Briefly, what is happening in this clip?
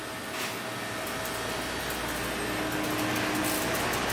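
A steady mechanical whir with a faint hum, growing gradually louder.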